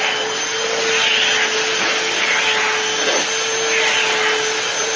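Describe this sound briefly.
Vacuum cleaners running steadily, their hose nozzles held to cats' fur: a constant motor whine over a rush of air.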